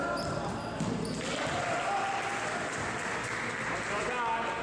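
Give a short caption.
Basketball being dribbled on a hardwood gym floor during play, with sneakers squeaking and voices shouting in the echoing hall.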